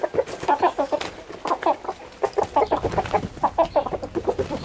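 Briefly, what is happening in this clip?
Flock of chickens clucking on and off as they forage, with a few sharp knocks among the calls.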